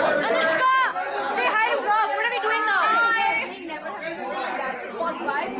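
Several people chattering and exclaiming over one another at once, with no clear words standing out.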